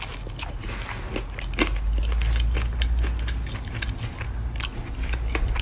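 A man biting into and chewing a chicken tender, with many small, quick crunches and crackles.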